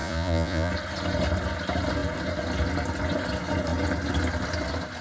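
Maple sap being poured from a one-gallon plastic jug into a five-gallon plastic container, a steady stream of liquid splashing into it.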